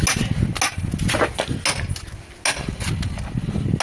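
A series of sharp knocks, about six in four seconds at uneven spacing, over a low rumble.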